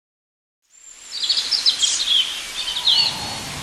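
Ambience fades in about a second in: a soft steady hiss with a few quick bird chirps.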